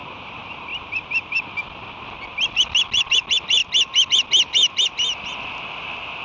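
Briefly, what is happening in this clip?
Osprey calling: a short run of about four sharp chirps.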